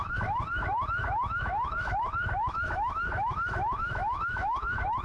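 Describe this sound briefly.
Emergency vehicle siren in a fast yelp.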